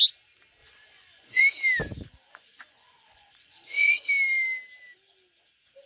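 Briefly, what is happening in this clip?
Caged blue-winged minla singing.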